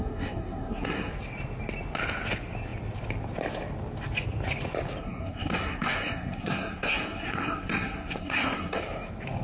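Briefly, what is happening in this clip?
A pickleball rally.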